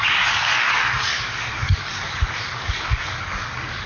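Audience applauding: a dense clatter of many hands clapping, loudest in the first second and then easing slightly, with a few soft low thumps.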